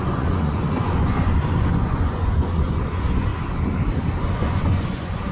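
Heavy diesel earthmoving machinery running with a steady low rumble, with a few brief knocks about one and a half, two and a half and four and a half seconds in.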